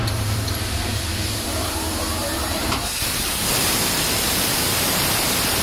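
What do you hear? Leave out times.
CNC lathe machining a dart barrel.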